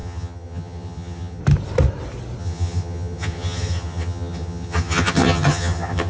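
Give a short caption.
Scattered sharp clicks and taps of hard plastic being handled as the fold-out trays of a Stampin' Cut & Emboss die-cutting machine are opened and set down, with the loudest click late on.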